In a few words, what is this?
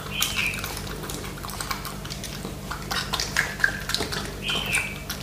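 raccoon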